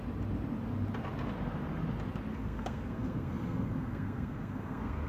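Steady low room rumble with a few light clicks and knocks from plastic car-stereo fascia and mounting-cage parts being handled on a workbench.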